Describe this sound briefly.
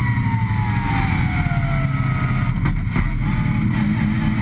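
Stock Car Brasil race car's V8 engine, heard from inside the cockpit, on a fast lap: it revs up and drops sharply at each gearchange, holds a long climbing pull.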